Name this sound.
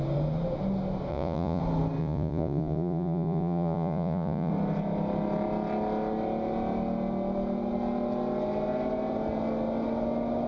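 car engine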